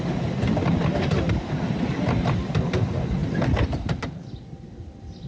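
Miniature railway train passing: a low rumble with many sharp clicks of wheels over rail joints, fading away about three and a half seconds in. Small birds chirp faintly after it.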